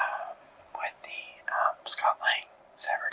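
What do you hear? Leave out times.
A person whispering steadily in short phrases, the words breathy and without voice.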